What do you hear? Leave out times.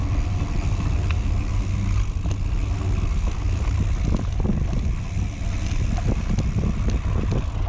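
Electric mountain bike ridden over a dirt singletrack: heavy wind buffeting the microphone, with tyre and frame rattles over the bumps.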